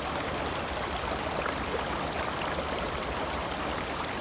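Steady, faint wash of flowing river current.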